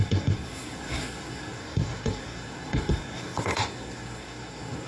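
Light taps and knocks of a stamp ink pad being dabbed onto a clear rubber stamp on an acrylic block, and the block handled on the table: a few quick taps at the start, more around two and three seconds in, and the loudest pair nearly four seconds in.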